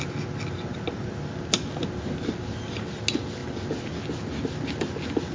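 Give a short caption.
Irregular small metallic clicks and scrapes of a Phillips screwdriver driving the little pan-head screws of a motor's bearing retainer and of the steel end bell being handled.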